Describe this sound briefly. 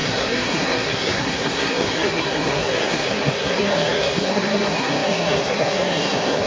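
Cars of a mixed freight train rolling past: steady noise of steel wheels on rail with clicking over the rail joints and faint squealing tones now and then.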